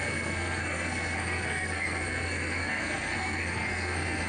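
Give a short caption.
Borewell drilling rig running steadily, its engine and air compressor driving the drill while compressed air blasts rock dust out of the bore in a continuous rushing noise.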